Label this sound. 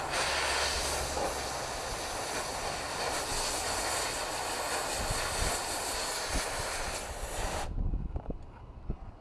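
sandblaster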